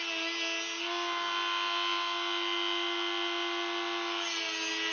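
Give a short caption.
Small rotary tool with a cut-off disc running at high speed in a steady whine, with stretches of grinding hiss as the disc cuts through expanded stainless steel mesh.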